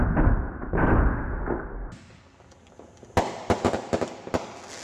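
Consumer fireworks going off: a sudden loud burst with a rushing noise that lasts about two seconds, then from about three and a half seconds in a rapid string of sharp crackling pops.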